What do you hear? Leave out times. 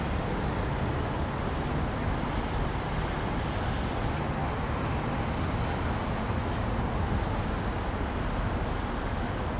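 Steady city road traffic noise.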